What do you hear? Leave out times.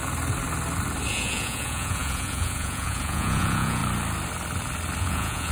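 A vacuum cleaner runs steadily, pulling on a LEGO vacuum engine that has a little water in its cylinder. The engine is spun up by hand several times. Two short spin-ups die away.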